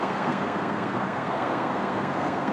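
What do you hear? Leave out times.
Heavy construction machinery running.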